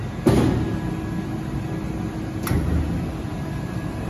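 Hydraulic slide-table high-frequency welding and embossing machine running a cycle over its steady drone: a sudden loud clack about half a second in, a steady hum for about two seconds, then a second sharp click as it ends.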